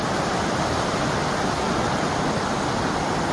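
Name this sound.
creek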